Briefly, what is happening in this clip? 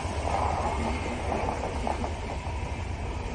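LHB passenger coaches of an express train rolling past at speed.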